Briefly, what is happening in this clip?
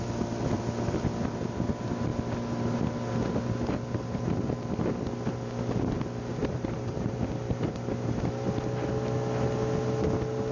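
Small boat's outboard motor running steadily underway, with wind on the microphone.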